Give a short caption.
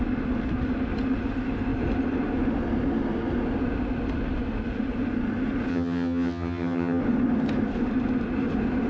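Electric unicycle rolling along a street at a steady speed: a constant hum from its hub motor over tyre rumble and wind on the microphone.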